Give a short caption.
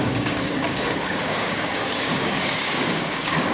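Kobelco hydraulic excavators demolishing a concrete building: concrete cracking and crunching, with frequent knocks and clatter of falling rubble over the steady drone of the machines' engines.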